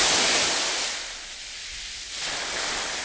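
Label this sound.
ocean waves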